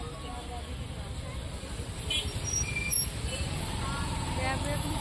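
Dense road traffic heard from a two-wheeler riding in the jam: a steady low rumble of engines that grows louder, with crowd voices and short pitched tones scattered over it, and a held tone in the second half.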